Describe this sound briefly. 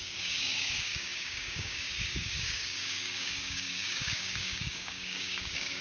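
Raw ribeye steaks sizzling on aluminum grill grates over a charcoal fire at about 625–650 degrees, a steady high hiss as the meat sears. A few soft low thumps come as more steaks are set down.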